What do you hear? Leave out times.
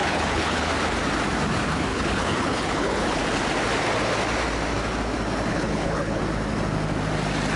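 Small waves washing onto a sandy beach.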